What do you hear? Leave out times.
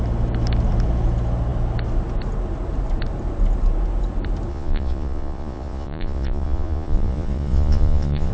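Car engine hum and tyre road noise heard from inside the moving car. The low engine note steps up and down in pitch a few times with changes of speed, and faint scattered ticks sound over it.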